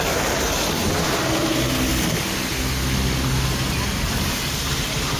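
Wind rumbling on the microphone, with a low steady hum that comes up about one and a half seconds in and fades again past the middle.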